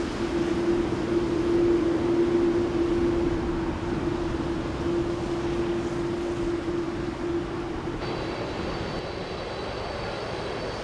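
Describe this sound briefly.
Boeing 747-8's GEnx-2B jet engines running at taxi power as the jet rolls past: a steady droning tone over jet rush.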